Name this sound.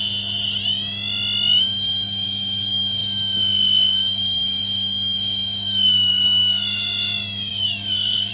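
buzzer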